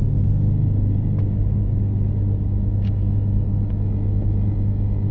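Steady low hum, with a couple of faint light clicks about one and three seconds in.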